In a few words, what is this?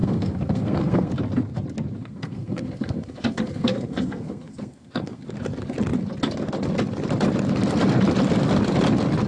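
rattling gear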